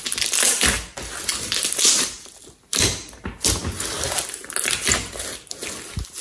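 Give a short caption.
Hands stretching, folding and pressing a large glossy slime, making irregular wet, sticky squelches and clicks in uneven clusters.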